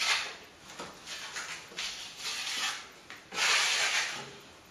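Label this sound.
plastering trowel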